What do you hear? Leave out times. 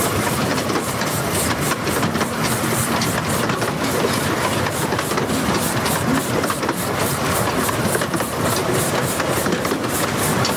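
15-inch gauge miniature steam locomotive and its carriages running along the line, heard from just behind the engine: a steady rapid beat of sharp ticks as the train clatters over the track, with steam hissing from low down at the cylinders.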